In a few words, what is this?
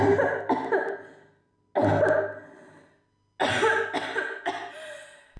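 cough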